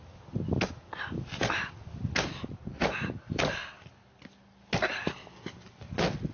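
Footsteps crunching on frozen, rock-hard snow and ice, a sharp step at walking pace, with a short pause a little past halfway.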